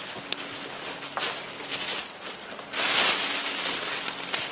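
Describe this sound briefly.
Dry fallen leaves and brush crunching and rustling under footsteps and handling of branches.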